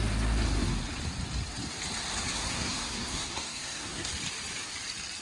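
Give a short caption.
Nissan X-Trail 177 hp diesel SUV driving slowly through mud close past.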